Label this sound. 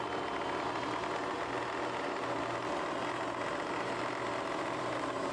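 milling machine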